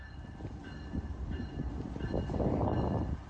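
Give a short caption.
CSX ES44AC-H diesel locomotive approaching on the bridge, its engine rumble growing louder.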